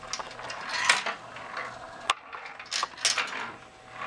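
Steel balls rolling, clicking and rattling through the grooves of a wooden spiral-track kinetic sculpture. The rattling swells about a second in and again around three seconds, with a single sharp click a little past two seconds.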